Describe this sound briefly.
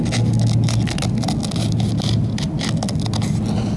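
Scissors cutting paper by hand, with short, irregular snips and blade clicks.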